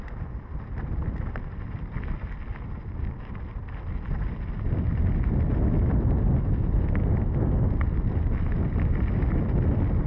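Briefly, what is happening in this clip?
Wind buffeting the microphone over the rolling noise of a Scott Scale 970 hardtail mountain bike's tyres on a dirt road, with scattered small clicks and rattles from the bike.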